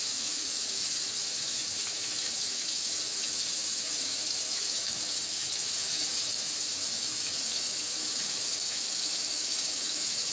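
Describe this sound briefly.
Water spraying steadily onto the metal lid of a gas grill, splashing and running off in an even hiss.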